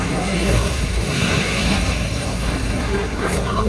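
Steady background noise of running vehicles, with faint voices of other people mixed in.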